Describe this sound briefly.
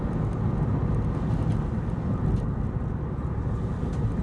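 A car pulling away and driving along a wet road.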